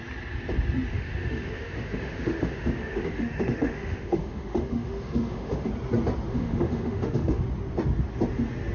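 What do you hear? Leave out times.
Electric double-deck passenger train moving off along the platform. Its traction motors give a rising whine, and the wheels click over rail joints more and more often as it gathers speed.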